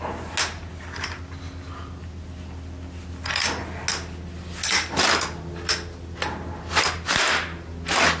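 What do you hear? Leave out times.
Irregular sharp clicks and knocks of a sword and its leather scabbard with brass fittings being handled, over a steady low hum.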